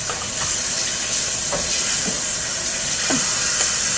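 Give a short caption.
Tap water running steadily into a sink during washing up.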